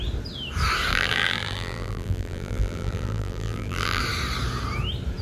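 A bird calling outdoors: short rising whistled notes that repeat about every three seconds. Between them come two slow, second-long rushes of breath from a person holding a stretch.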